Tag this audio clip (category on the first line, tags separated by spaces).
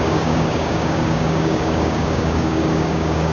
Soundscapes > Nature
Mildura wind soundscape